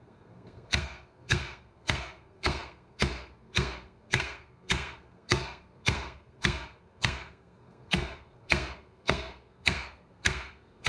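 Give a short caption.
Hand hammer striking red-hot steel clamped in a leg vise.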